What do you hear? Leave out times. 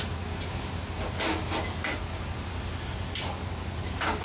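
Scattered metallic clicks and clinks of hand tools and parts being worked on a 1989 Yamaha YZ80 dirt bike's frame during teardown.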